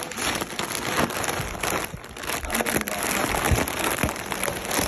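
Plastic shopping bag and cardboard box crinkling and rustling as a cat burrows and plays inside them, a steady rustle full of small crackles.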